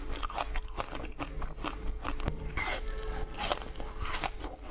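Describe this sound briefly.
Close-miked biting and chewing of a thin sheet of frozen passion-fruit ice: a dense, uneven run of sharp crunches and crackles. It is quieter for the first moment.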